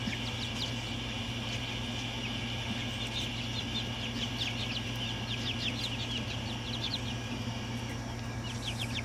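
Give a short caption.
Young chickens peeping and chirping.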